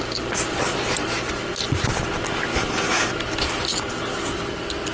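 Handling of a small metal tap wrench: scattered light clicks and taps of its parts, with a couple of sharper knocks about two seconds in.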